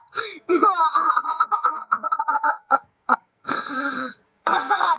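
Children laughing hard, in repeated bursts of high-pitched giggling with short breaks, stopping abruptly near the end.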